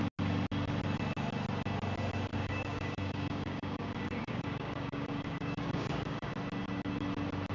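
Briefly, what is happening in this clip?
Steady road traffic noise, a continuous low rumble.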